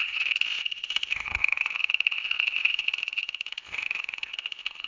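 Frogs trilling: fast, high-pitched pulsed trills in long runs that each rise slightly in pitch, one taking over from the next about a second in and again near four seconds.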